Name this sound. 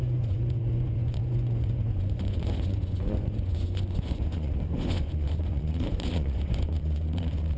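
car engine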